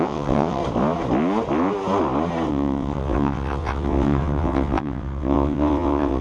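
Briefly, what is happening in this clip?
Dirt bike engine revving up and down while riding, its pitch rising and falling over and over as the throttle is worked and released.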